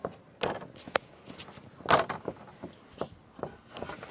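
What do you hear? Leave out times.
Footsteps on weathered wooden boardwalk planks: irregular knocks and clicks of shoes on boards.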